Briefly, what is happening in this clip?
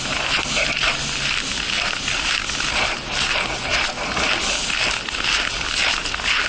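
Footsteps crunching on a thin layer of snow, a continuous crisp crackle of steps.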